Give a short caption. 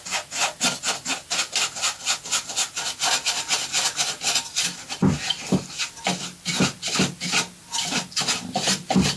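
Paintbrush bristles scrubbing caked powder dust off the metal fan blades inside a coffee roaster.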